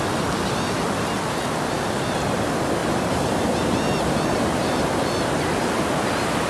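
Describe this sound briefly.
Small ocean waves breaking and washing up a beach, a steady surf noise.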